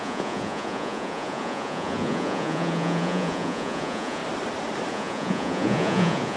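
Fast-running floodwater rushing through a street, a steady noise of moving water.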